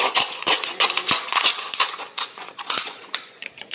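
Plastic being handled: irregular clicks and crackles from a cut plastic bottle and plastic wrapping.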